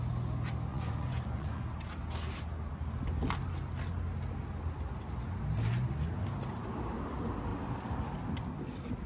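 Diesel truck engine idling with a low steady hum, its pitch rising briefly about six seconds in before settling into a rougher rumble, with scattered metallic clicks and clinks over it.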